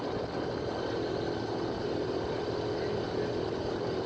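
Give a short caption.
Airboat engine and propeller running steadily while under way.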